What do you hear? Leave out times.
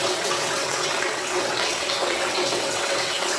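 Water pouring from a brass tub spout into a freestanding bathtub as it fills.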